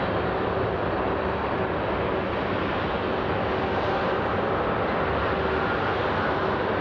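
Boeing 787-10 Dreamliner's twin turbofan engines at takeoff thrust during the takeoff roll: a loud, steady jet roar with a faint steady whine riding on it.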